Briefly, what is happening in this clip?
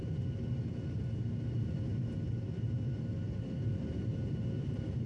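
Boeing 737-700's CFM56-7B turbofan engines at takeoff thrust during lift-off and initial climb, heard inside the cabin beside the wing: a steady, loud low rumble with a few steady whining tones above it.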